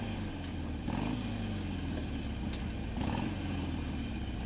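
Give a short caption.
Motorcycle engine heard from the rider's seat.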